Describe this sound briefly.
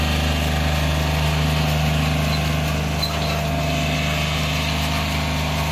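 Diesel farm tractor engine running steadily while towing a rotary road-sweeping brush. It slowly fades as the tractor moves away.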